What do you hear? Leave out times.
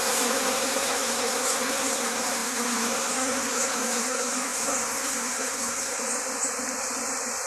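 A large crowd of honey bees buzzing in a dense, steady hum as they work over extracted honey frames, taking up the honey left in the combs.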